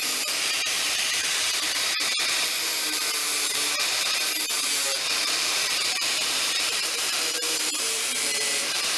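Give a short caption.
Angle grinder running continuously, grinding the tops off steel tack welds on a car's sill so the next welds can penetrate. Its motor pitch wavers up and down as it is pressed into the metal.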